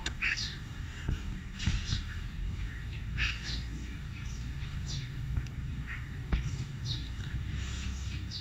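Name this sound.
cat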